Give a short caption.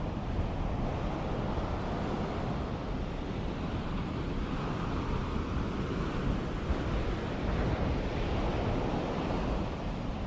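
Ocean surf breaking steadily on a sandy beach, with wind buffeting the microphone.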